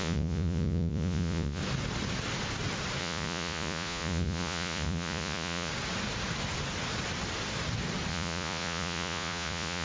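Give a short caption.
Heavy rain falling steadily in a thunderstorm.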